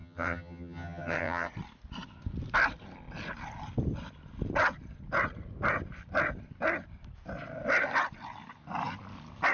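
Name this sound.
dog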